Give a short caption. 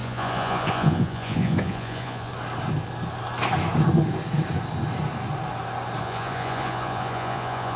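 Steady low electrical hum.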